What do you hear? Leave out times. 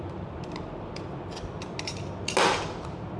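Handling and opening a small cardboard packaging box: light clicks and rustles.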